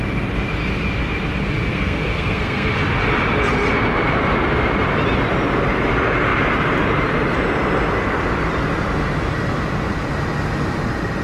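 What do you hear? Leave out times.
Jet airliner passing close by on landing.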